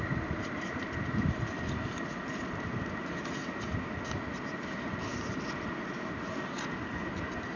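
Steady background hum with a thin, high, constant whine, and faint crinkles and taps of paper being creased by hand.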